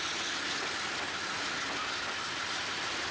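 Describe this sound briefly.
Freight train rolling past behind MLW diesel locomotives.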